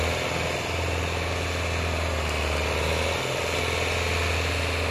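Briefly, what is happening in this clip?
Belarus tractor's diesel engine running steadily and hard under heavy load, pulling a trolley piled high with sugarcane.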